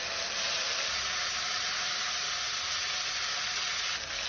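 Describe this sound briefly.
Ground spice paste of chilli, cumin, coriander and ginger sizzling in hot mustard oil in a wok.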